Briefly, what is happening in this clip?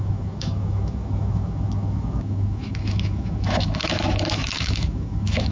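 A knife cutting through soft melted white chocolate cheesecake and its crumb crust.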